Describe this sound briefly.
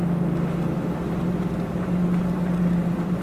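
Pickup truck engine running as the truck drives, heard from inside the cab: a steady hum over road noise, shifting slightly up and down in pitch.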